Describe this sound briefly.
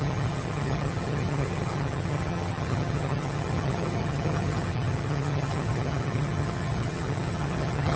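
Power unit of a mobile scrap car baler running steadily, driving its hydraulics.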